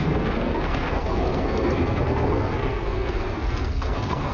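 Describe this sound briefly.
Mountain bike ridden fast down a dirt trail, recorded on a POV action camera: rough wind buffeting on the microphone mixed with tyre and trail noise. The noise briefly drops away several times.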